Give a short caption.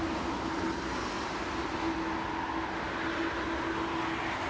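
Twin turbofan engines of an Airbus A330 at takeoff thrust through the takeoff roll and liftoff.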